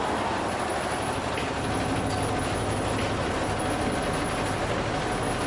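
A boat's engine running steadily, a constant low drone heard from inside the cabin while the boat is under way.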